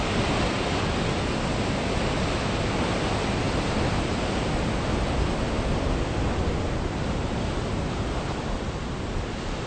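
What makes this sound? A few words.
ocean waves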